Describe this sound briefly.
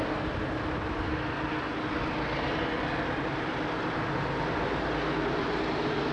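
KiwiRail diesel-electric locomotive engine working at full power, a steady heavy drone that grows gradually louder.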